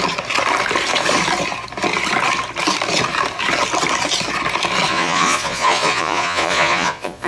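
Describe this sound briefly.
A spoon stirring a thin soy-sauce marinade in a plastic mixing bowl.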